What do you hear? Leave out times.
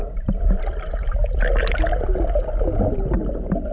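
Muffled sound picked up by a camera underwater: a steady low rumble with irregular gurgling, bubbling and small knocks of water moving past the housing.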